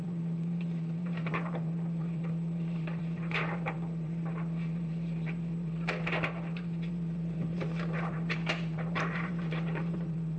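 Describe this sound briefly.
Steady hum of a running overhead projector, while transparency sheets are handled and laid on its glass.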